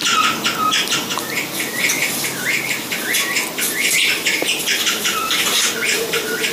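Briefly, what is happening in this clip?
Small birds chirping rapidly and over and over, each call a short, high, falling note, heard through a television's speaker.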